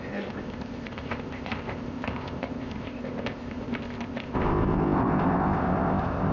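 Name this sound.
car engine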